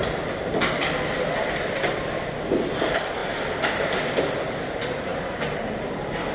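Ice hockey play in an echoing rink: a steady din of skates on the ice and voices, with sharp clacks of sticks and puck several times, the loudest about three and a half seconds in.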